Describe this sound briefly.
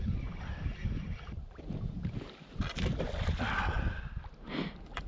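Wind buffeting the microphone over choppy lake water, with splashes from a hooked rainbow trout thrashing at the surface during the fight.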